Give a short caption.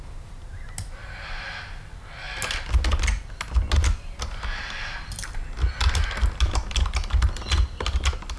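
Computer keyboard typing: irregular key presses, Blender shortcut keys tapped in quick clusters with short pauses.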